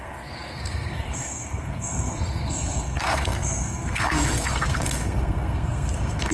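A small hooked fish splashing at the river surface as it is reeled in, two short splashy bursts about a second apart.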